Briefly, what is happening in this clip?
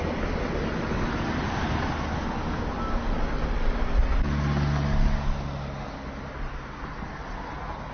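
Road traffic passing, a steady hiss of tyres and engines.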